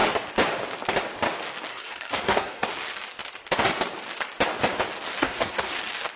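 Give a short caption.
Professional fireworks display heard at close range from the firing site: a rapid, near-continuous barrage of bangs and crackle.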